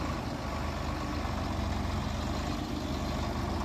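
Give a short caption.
Swaraj 855 FE tractor's three-cylinder diesel engine running steadily at low speed as it pulls a trolley loaded with sugarcane past at close range.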